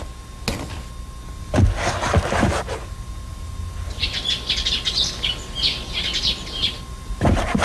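Small birds chirping for a few seconds in the middle, as morning ambience. Around it are a few soft knocks and shuffles of feet stepping into sneakers on a tiled floor, with two sharper knocks near the end.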